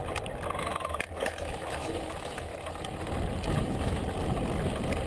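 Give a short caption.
Mountain bike riding over a dry dirt track: wind rumbling on the bike-mounted camera's microphone, knobby tyres rolling on gravel and the bike rattling over bumps.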